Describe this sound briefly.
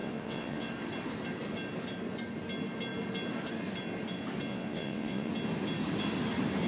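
Freight cars of a BNSF local train (tank cars and covered hoppers) rolling past at close range, a steady clatter and rumble of wheels on the rails. A mechanical crossing bell rings steadily over it.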